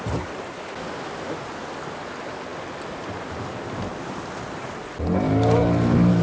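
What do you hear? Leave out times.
Surf washing in the shallows.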